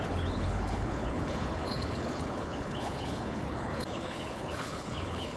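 Eastern spot-billed duck ducklings peeping now and then: a few short, faint, high chirps over a steady low background noise.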